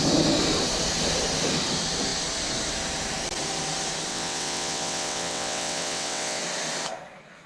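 Kranzle 1122TST electric pressure washer running with the spray gun open, its pump motor humming steadily under the hiss of the water jet. Motor and spray cut off abruptly about six and a half seconds in when the trigger is released.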